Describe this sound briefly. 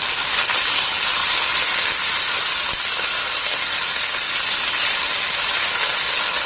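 Thin-sliced beef short ribs, marinated with scallion, sizzling in hot oil in a wok; the sizzle starts as the meat goes in and runs steadily.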